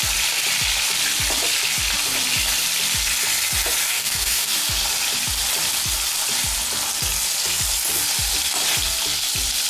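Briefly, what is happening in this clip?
Hilsa fish head sizzling as it fries in oil in an aluminium kadai, with a metal spatula stirring and scraping it to break it up and giving a few sharp clicks against the pan.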